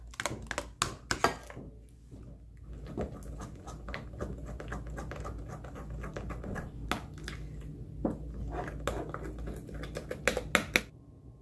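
Small metal spoon clicking and scraping against a ceramic bowl while stirring thick cream-cheese batter with ground pistachios: quick, irregular taps that stop about a second before the end.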